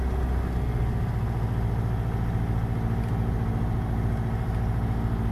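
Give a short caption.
Light aircraft's piston engine heard from inside the cabin, running steadily.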